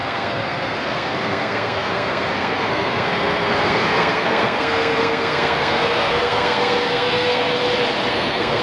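EP09 electric locomotive hauling a passenger train along the platform, its coaches rolling past with a steady rail rumble that grows gradually louder. A thin whine in the noise rises a little in pitch about halfway through.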